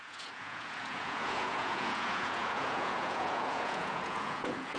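A car passing by: tyre and road noise swelling over a couple of seconds, then slowly fading. A sharp metal knock at the start and a few short knocks near the end.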